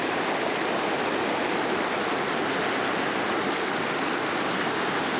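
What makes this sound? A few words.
river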